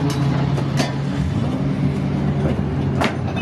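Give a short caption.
A car engine idling steadily, with a few sharp clicks and knocks over it.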